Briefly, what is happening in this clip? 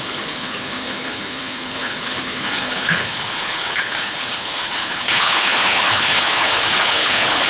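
Pork pieces hitting hot oil in a large cast-iron wok and sizzling, with a few clinks of a metal spatula as the vegetables are stir-fried.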